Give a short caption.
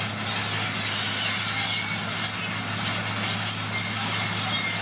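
Komatsu D41PX crawler bulldozer working.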